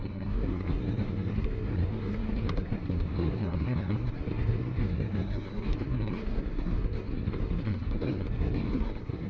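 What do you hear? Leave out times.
Wind buffeting the microphone over the three-cylinder engine of a Triumph Tiger 1200 motorcycle on the move; the wind noise comes from the bike's lowered windscreen.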